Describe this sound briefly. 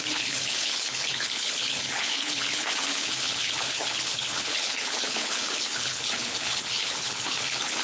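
Masala-coated fish steaks deep-frying in hot oil in a steel kadai: a steady sizzle with many small crackling pops.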